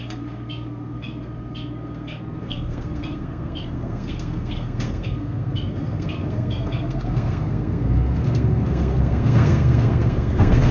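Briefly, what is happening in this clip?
Inside a San Francisco Muni bus pulling away and accelerating: the drive noise grows steadily louder.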